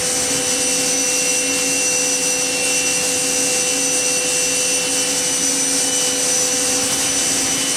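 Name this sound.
machine spindle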